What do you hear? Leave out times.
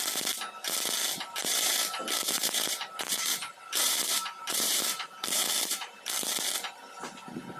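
MIG welding arc on an ACO MIG 200R gas-shielded welder, crackling as it welds a steel piece.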